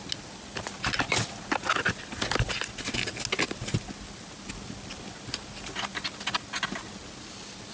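Scattered light clicks and taps as hands handle a small plastic battery pack and its test leads, busiest from about one to four seconds in.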